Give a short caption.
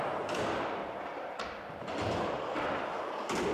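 Skateboard wheels rolling over a skatepark ramp, broken by sharp thuds and clacks of boards hitting and landing.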